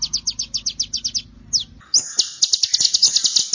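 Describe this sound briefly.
A kolibri ninja (Van Hasselt's sunbird) singing loudly.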